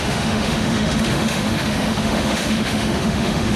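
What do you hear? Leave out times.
Passenger train coaches rolling past close by without stopping: a loud, steady running noise of wheels on rail with the clickety-clack of wheels over the rail joints.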